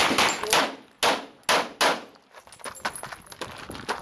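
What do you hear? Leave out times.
Handgun shots in rapid pairs and short strings.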